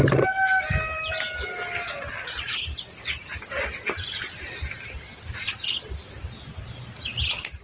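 Small birds chirping in quick, short high notes, led off by a loud thump and a few louder calls held at a steady pitch. Two sharp clicks come later.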